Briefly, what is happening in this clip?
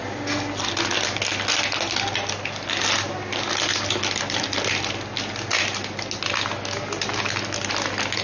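Plastic packet crinkling and crackling in irregular bursts as butter is squeezed out of it into a bowl of flour, over a steady low hum.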